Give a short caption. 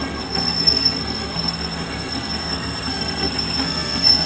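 Manual Logan metal lathe running, its chuck spinning while a cutting tool turns a brass tube, with a steady low motor and gear hum. A thin high-pitched whine holds over it and sinks slightly in pitch.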